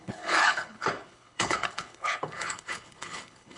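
A wooden spatula scraping against the inside of a pan as it is worked under baked bread rolls to loosen them. There are several scraping strokes, the loudest near the start, and a sharp knock a little under one and a half seconds in.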